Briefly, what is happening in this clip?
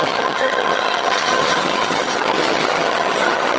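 Norfolk Southern freight train cars rolling past at steady speed, wheels clattering over the rail joints with intermittent thin wheel squeal.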